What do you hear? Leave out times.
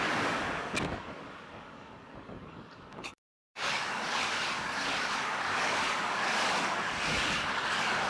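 Passenger trains passing close alongside a platform at speed.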